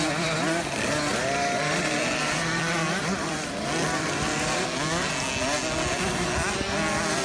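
Several 50cc two-stroke motocross bikes buzzing round a dirt track, their engines overlapping and rising and falling in pitch as the riders throttle on and off.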